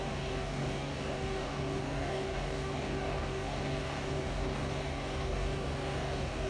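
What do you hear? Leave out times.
Loud cabin ventilation fan on a bus, a steady unbroken whirr with a constant hum, over the running bus.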